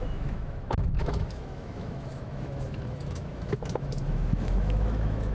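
Car running, heard from inside the cabin as a steady low engine and road rumble, with sharp knocks about a second in and again near four seconds.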